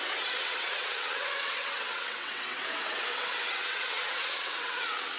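Nitro glow engines of RC sprint cars running at high revs on a dirt oval. A steady high-pitched drone with faint rises and falls in pitch as the cars go round.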